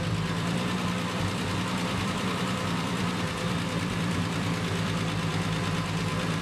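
Triumph TR6 2.5-litre straight-six idling while a carburettor piston is lifted to check the mixture: the engine note rises about half a second in, holds, and falls back near the end. An idle that rises this way when the piston is lifted is the sign of a rich mixture on that carburettor.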